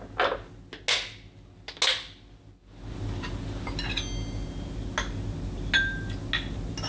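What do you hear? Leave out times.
A wooden spoon stirring and scraping a thick chili-and-soy seasoning in a glass container, in a quick run of scraping strokes.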